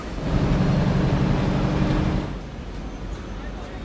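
A bus engine humming steadily over road noise. It is loudest for the first couple of seconds, then eases to a quieter rumble.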